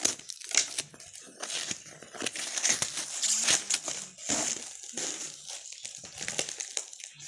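Cardboard box being torn open by hand, with irregular crackling, ripping and crinkling of cardboard and paper packaging.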